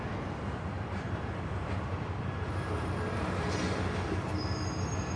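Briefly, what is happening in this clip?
A train running on the tracks: a steady rumble.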